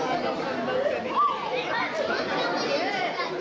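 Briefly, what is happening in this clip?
Many voices chattering at once in a large hall, children's voices among them, with no single speaker standing out.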